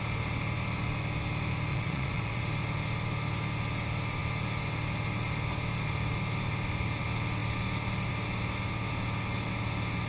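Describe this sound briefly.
Tow boat's engine running steadily at towing speed over the rush of its churning wake.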